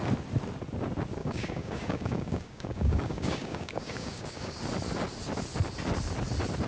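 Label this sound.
chalkboard eraser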